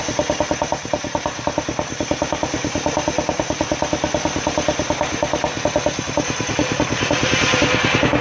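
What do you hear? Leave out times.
Engine-driven circular sawmill (mesin serkel) running steadily while a long albasia (sengon) log is ripped into a beam.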